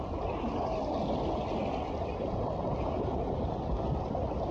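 Shallow water sloshing and splashing as a man wades through it and a dog paddles beside him, a steady watery rush without distinct strokes.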